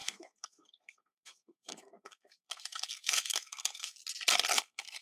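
A cellophane trading-card pack being torn open, then crinkling and rustling in short bursts as the cards inside are handled.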